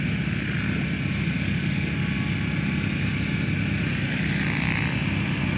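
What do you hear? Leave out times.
Radio-controlled helicopter in flight, its rotor and motor giving a steady hum.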